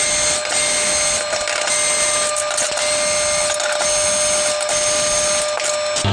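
Small electric screwdriver whirring in a string of short runs, each under a second, backing out the screws of a cast aluminium top plate. It stops about six seconds in.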